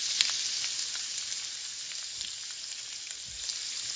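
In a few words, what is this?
frying pan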